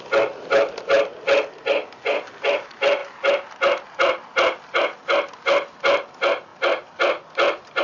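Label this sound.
model train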